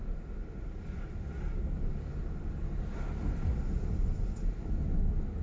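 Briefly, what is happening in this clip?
Engine and road noise of a car being driven, heard from inside the cabin.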